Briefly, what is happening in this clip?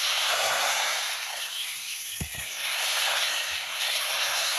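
Small waves washing up on a sandy shore, the surf noise swelling and fading away several times.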